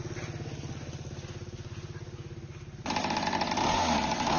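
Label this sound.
model boat engine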